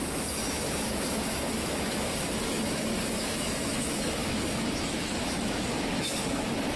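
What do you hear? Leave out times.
A RoadRailer train of highway trailers riding on rail bogies rolls steadily past on a tight curve, its wheels squealing against the rails with some clacking over the rail joints.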